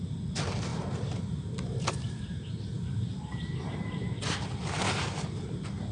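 Bare hands mixing and pressing loose potting mix of organic fertilizer and rice husk in a concrete pot. A few soft rustling scrapes, the longest about four and a half seconds in.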